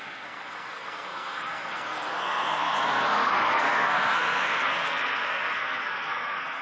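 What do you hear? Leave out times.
Fighter jet passing overhead, identified by its twin tails as an F/A-18 Hornet.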